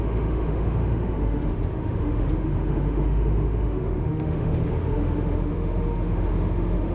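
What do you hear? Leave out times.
Scania N230UD double-decker bus on the move, heard from the upper deck: its five-cylinder diesel engine runs with a deep rumble that swells and eases off several times as the bus drives.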